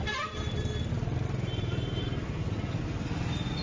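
Motorcycle engine running while riding through traffic, heard from the pillion seat as a loud, fast-pulsing low rumble.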